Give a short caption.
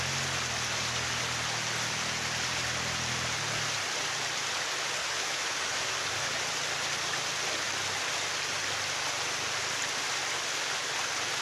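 Small mountain stream rushing over boulders, a steady hiss.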